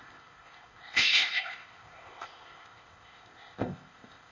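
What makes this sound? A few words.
child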